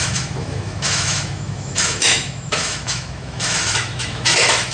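A few sharp clacks of plastic xiangqi pieces knocking on wood, the loudest about two seconds in and two more close together near the end, over a steady low hum.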